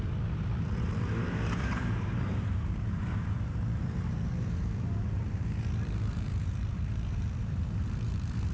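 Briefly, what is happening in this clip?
ATV engine idling steadily close up, with faint rises from other ATV engines now and then.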